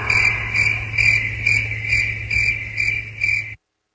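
Cricket chirping: a string of short, evenly spaced chirps about twice a second, over a low steady hum. The sound cuts off suddenly near the end.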